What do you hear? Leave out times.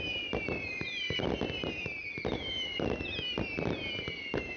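Fireworks display: a dense barrage of bangs and crackles.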